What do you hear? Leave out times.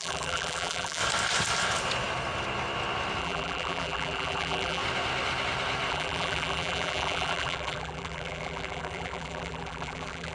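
Engine of a tree-clearing machine with a hydraulic grapple crane running steadily as it handles cut brush.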